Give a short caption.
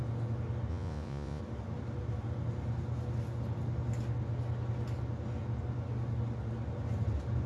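FlixBus coach engine idling, heard from inside the cabin as a steady low hum.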